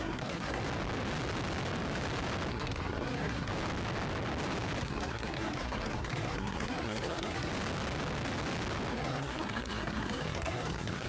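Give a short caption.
Steady rush of wind on the microphone with engine and road noise from travelling at motorway speed, unchanging throughout.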